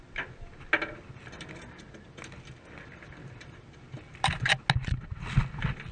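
Spinning reel (Shimano Sienna 4000FD) being cranked, with a light mechanical clicking. About four seconds in, a quick run of sharp slaps and knocks on the deck as the landed scup flop about.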